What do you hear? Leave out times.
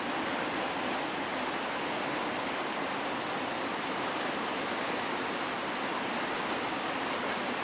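Whitewater rapids pouring over rock ledges: a loud, steady, unbroken rush of water.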